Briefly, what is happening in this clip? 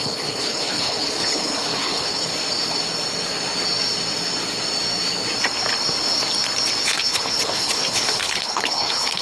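Pet rabbit eating.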